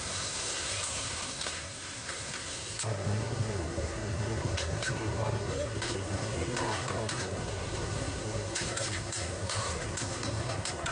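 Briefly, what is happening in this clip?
Beef intestines (gopchang) and vegetables being stir-fried: rapid scraping and tapping of metal spatulas on the hot pan over a steady sizzle.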